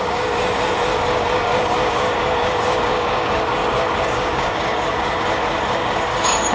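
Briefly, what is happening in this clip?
Grab lorry's engine and hydraulic crane running steadily under load, with a wavering whine through the steady noise.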